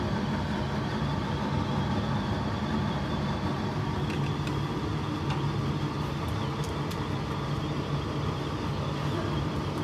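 Soup boiling hard in a pan on a gas burner: a steady rush with a few faint pops in the middle.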